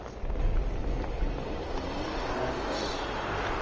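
Mitsubishi Lancer Evolution X's turbocharged four-cylinder engine running as the car rolls slowly toward its stopping mark, with a low rumble and a brief hiss about three seconds in.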